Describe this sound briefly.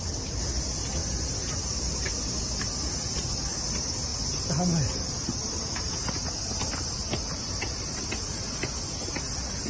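A steady, high-pitched chorus of summer insects shrilling without a break.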